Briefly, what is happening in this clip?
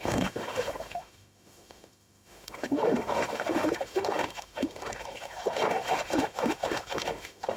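Water splashing at the edge of a pond as a caught catfish is put back.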